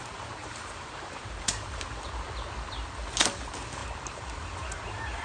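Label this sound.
bamboo knocks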